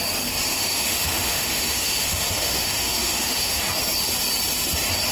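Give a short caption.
C11 steam tank locomotive at a standstill or crawl.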